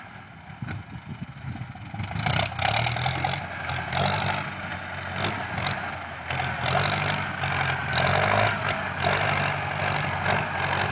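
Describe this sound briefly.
Ford 6640 tractor's diesel engine working under load as the tractor pushes soil with its front blade and drags a disc harrow.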